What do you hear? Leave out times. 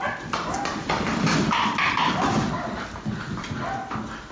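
12-week-old puppies playing: claws clicking and scrabbling on a wooden floor, with several short high-pitched yips scattered through.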